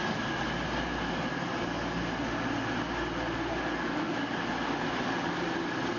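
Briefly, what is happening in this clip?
Class 222 Meridian diesel multiple unit running in along the platform, its underfloor diesel engines and wheels making a steady high whine over a low engine note.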